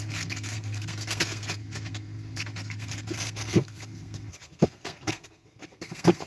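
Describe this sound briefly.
Plastic storage containers, cans and packets knocking and clattering as they are lifted one by one out of a kitchen pull-out drawer.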